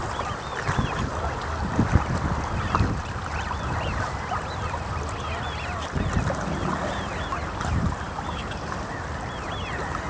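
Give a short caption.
Waterfowl on a lake calling continuously, many short overlapping calls, with low gusts of wind rumbling on the microphone.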